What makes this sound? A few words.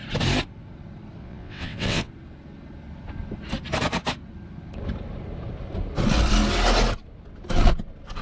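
power tool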